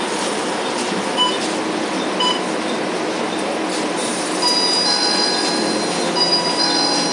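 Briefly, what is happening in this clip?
Cabin noise of a Volvo B9TL double-decker bus under way: a steady rumble of engine and road with a few brief metallic clinks.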